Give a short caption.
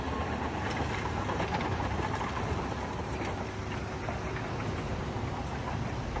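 Heavy diesel earthmoving machinery running steadily, with a deep engine rumble and a few short metallic knocks.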